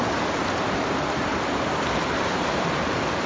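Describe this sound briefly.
Turbulent river current rushing through rapids: a steady, even rush of water with no breaks.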